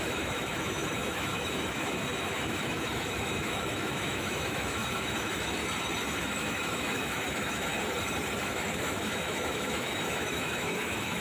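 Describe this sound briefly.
Karl Mayer warp knitting machine running at speed as it knits net fabric: a loud, steady, fast mechanical clatter.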